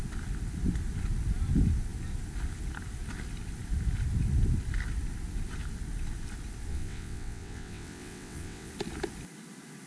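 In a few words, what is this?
wind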